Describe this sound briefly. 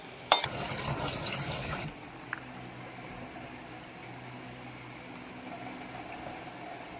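Cut long beans being rinsed by hand in a metal basin in a stainless-steel sink: splashes and sharp knocks of hands and water against the basin.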